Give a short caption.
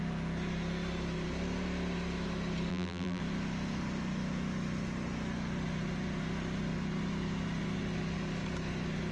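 Quad bike (ATV) engine running steadily under way off-road, its pitch rising and dipping a little with the throttle.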